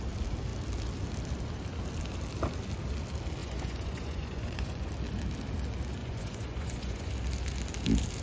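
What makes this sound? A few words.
cooking fire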